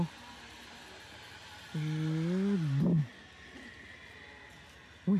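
A person's drawn-out vocal sound: a low held note just under a second long that drops in pitch and ends in a sharp knock, over steady outdoor background. A faint high whine follows for about two seconds.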